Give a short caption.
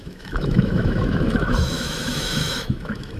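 Scuba diver breathing through a regulator underwater.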